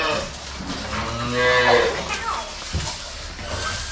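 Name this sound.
cow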